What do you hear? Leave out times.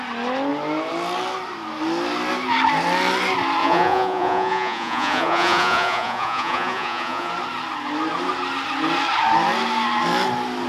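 A car doing donuts.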